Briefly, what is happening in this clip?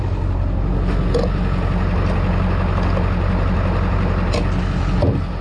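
Truck engine running steadily, heard from inside the cab as a low, even drone, with a few faint clicks and knocks.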